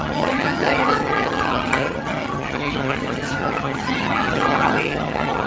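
Background chatter of several voices talking at once, no words clear, with a short click about two seconds in.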